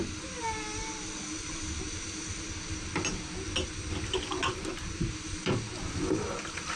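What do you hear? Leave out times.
Small glass tea glasses clinking against each other and a plastic tray while being rinsed with water poured from a plastic pitcher, in scattered irregular taps, over a steady background hiss.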